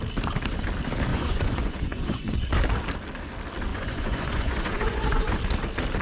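Mountain bike descending a dirt trail: tyres rolling over dirt with frequent knocks and rattles of the bike over roots and bumps, and wind rushing over the microphone.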